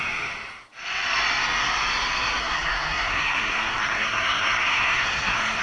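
Heljan O gauge Class 55 Deltic model locomotive running steadily along the layout's track. The noise dips sharply for a moment about half a second in, then carries on a little louder.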